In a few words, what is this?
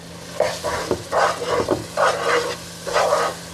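stirring spoon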